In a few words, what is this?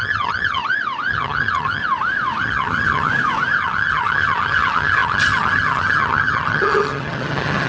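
siren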